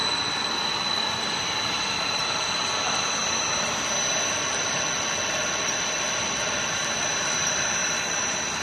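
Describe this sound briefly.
Pet-chew food extrusion line running: a steady mechanical din from the extruder and its conveyors with a constant high whine.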